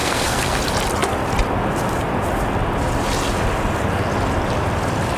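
Salted water poured from a bucket onto the ground along buried grounding rods, splashing and trickling over a steady background noise, with two light knocks about a second in.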